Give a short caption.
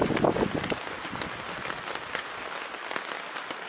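Close mouth sounds of a man eating.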